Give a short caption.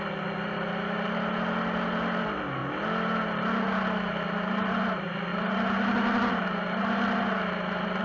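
FPV racing quadcopter's brushless motors and propellers whining, heard loud through the onboard camera.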